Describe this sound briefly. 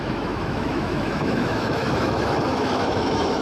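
Northern Class 150 Sprinter diesel multiple unit drawing into the platform and passing close by.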